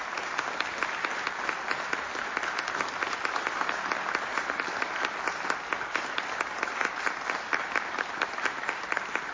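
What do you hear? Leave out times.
Audience applauding.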